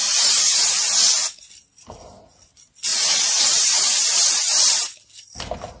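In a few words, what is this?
spray paint can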